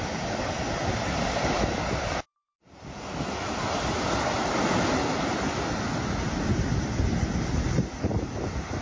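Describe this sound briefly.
Sea surf breaking and washing up a sandy beach, swelling and easing as each wave comes in, with wind buffeting the microphone.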